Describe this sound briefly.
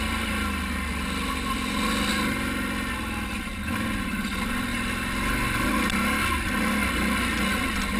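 ATV engine running on a trail ride, its pitch rising and falling with the throttle.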